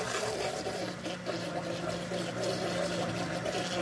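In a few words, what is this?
blender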